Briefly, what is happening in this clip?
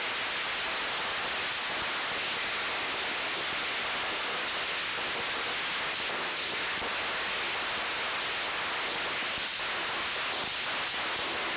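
A long string of firecrackers going off in a dense, unbroken, very loud crackle of rapid bangs.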